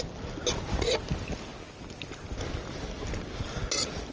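Spatula scraping and knocking against a steel wok as creamy pasta with sour cream is stirred, a few sharp scrapes about a second in and several more near the end.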